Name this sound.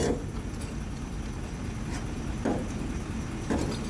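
knocks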